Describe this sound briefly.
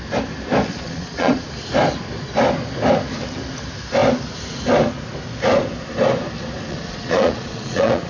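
Narrow-gauge steam locomotives working a freight train.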